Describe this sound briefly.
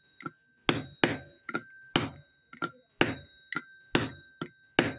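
Hammer tapping a steel cam pinion gear down onto an engine camshaft.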